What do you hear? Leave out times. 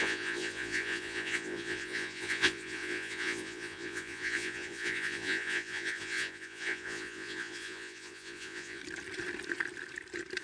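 A bucketful of live crawfish making a continuous fine crackling and clicking in a plastic bucket.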